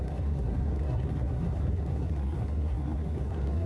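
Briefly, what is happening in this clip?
ATV engine running at a steady pace under a heavy low rumble.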